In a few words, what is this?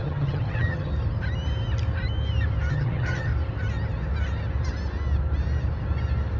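gull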